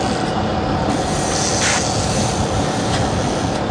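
Steady rumble and rush of a 34-foot Tiara Pursuit sport-fishing boat under way: engine, water along the hull and wind on the open deck, with a brief louder hiss about halfway through.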